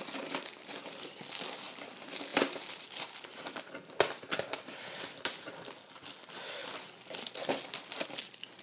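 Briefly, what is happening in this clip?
Plastic shrink-wrap being torn and peeled off a VHS tape case by hand, crinkling with many sharp crackles throughout.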